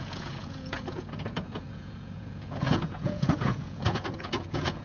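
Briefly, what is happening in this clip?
JCB 3DX backhoe loader's diesel engine running steadily under hydraulic work, while its bucket digs and drops rocks.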